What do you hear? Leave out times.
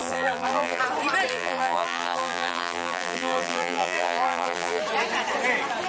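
Several people talking at once, their voices overlapping in steady group chatter.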